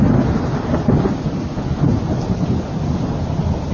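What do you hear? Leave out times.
Thunder rumbling with rain, a long roll with a couple of swells early on that slowly dies away.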